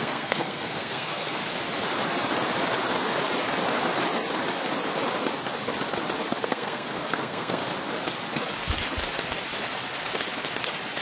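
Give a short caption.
Steady rain falling.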